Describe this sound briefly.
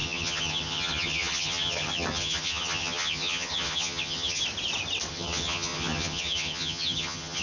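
A flock of young black chickens peeping constantly, many short, high, falling peeps overlapping.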